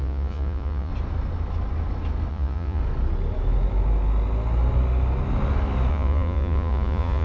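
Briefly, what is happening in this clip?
Road vehicle driving through city streets.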